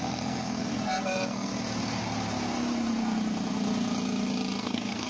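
Diesel engine of a red conventional dump truck pulling hard as it comes up the road and passes close by, its note rising about halfway through. A short horn toot sounds about half a second in.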